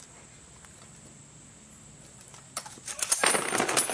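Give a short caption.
Spent brass cartridge casings clinking as an AmmoUp brass-pickup tool is pressed down on them and its tines catch them. A couple of single clicks.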